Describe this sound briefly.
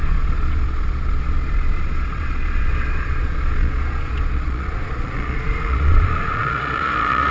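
Snowmobile engines running.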